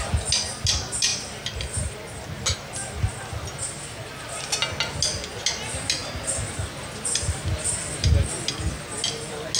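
Scattered light clicks and metallic clinks, irregular and fairly quiet, with no rhythm to them. Near the end a male voice starts singing.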